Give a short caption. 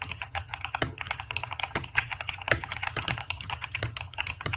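Yunzii YZ75 mechanical keyboard being typed on quickly and continuously.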